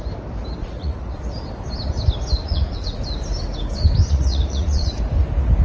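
A small songbird singing a fast run of short, down-slurred whistled notes for about three and a half seconds, starting one and a half seconds in. Underneath is a low, gusting rumble of wind on the microphone, loudest about four seconds in.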